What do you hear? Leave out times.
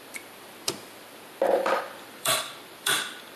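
Sharp metallic clicks from a cap-and-ball percussion revolver's action being worked by hand, about a dozen at uneven spacing.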